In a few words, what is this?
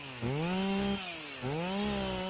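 chainsaw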